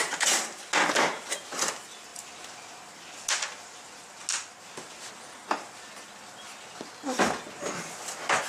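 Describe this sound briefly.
Hands at work on a personal watercraft's hull.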